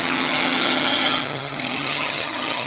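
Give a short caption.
Polaris Sportsman 570 ATV's single-cylinder four-stroke engine running and revving up and down again and again as the quad spins circles on lake ice.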